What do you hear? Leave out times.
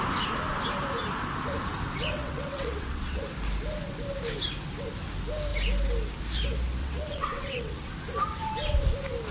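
Garden birds calling.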